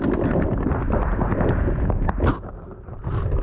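Paintball marker firing in fast strings of pops, about a dozen a second, over low rumbling handling and wind noise. After about two and a half seconds the firing turns ragged, with scattered single pops.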